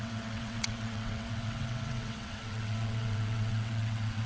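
A steady low electrical hum over a faint hiss, with one sharp click about a second in.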